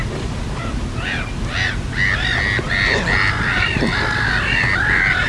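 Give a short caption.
Black-headed gulls calling: harsh, rasping cries.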